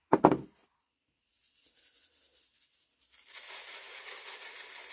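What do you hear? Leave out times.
Water pouring in a steady stream into a plastic tub to fill an electrolysis bath for rust removal, with a few short breaks.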